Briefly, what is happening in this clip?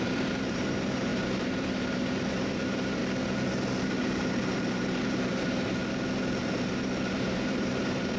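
Steady drone of an aircraft's engine heard on board, unbroken and even, with several steady tones over a wide rushing noise.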